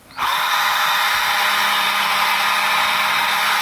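A small electric motor running steadily, starting about half a second in and holding an even level, with a faint steady hum under a broad noise.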